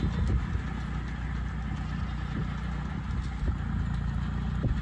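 A tractor engine running steadily while a Massey Ferguson sickle bar mower cuts grass, its reciprocating knife clattering. A few sharper knocks come through, the loudest shortly before the end.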